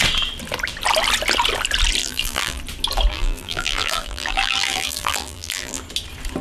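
Water splashing and dripping in irregular small splashes as raw beef ribs are handled in their soaking water, which has drawn out their blood.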